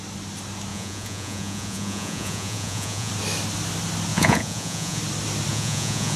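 Steady low hum of a vehicle engine running nearby, growing slightly louder, with a single sharp knock about four seconds in.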